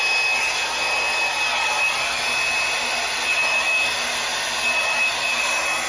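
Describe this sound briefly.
Small travel hair dryer running steadily, a rush of air with a steady high whine, used to blow thin acrylic paint across a canvas.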